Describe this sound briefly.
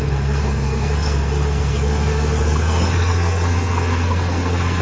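Heavy diesel engine of earthmoving machinery running with a steady low drone.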